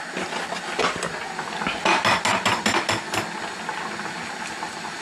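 An egg being knocked against a bowl to crack it, with a fork clinking against the bowl: a single click about a second in, then a run of sharp taps and clicks from about two to three and a half seconds in, over a faint steady hiss.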